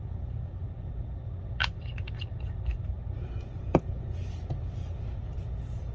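Small plastic clicks and taps as a gel polish bottle and its brush cap are handled and capped and a painted nail-tip swatch is set down, two sharper taps standing out among lighter clicks, over a low steady hum.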